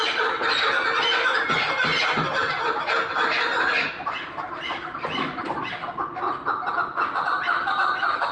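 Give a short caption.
Chukar partridges calling in a fast, continuous chatter of repeated clucks.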